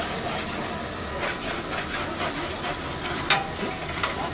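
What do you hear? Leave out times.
A long metal ladle stirring a tomato-onion masala in a large aluminium cooking pot, scraping and clinking against the pot several times over the steady sizzle of the frying masala.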